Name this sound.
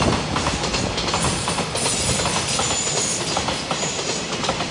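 freight train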